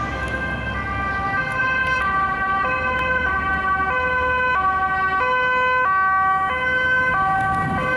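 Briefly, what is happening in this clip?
Two-tone sirens of Dutch police vehicles, alternating between a high and a low note, over road and engine noise.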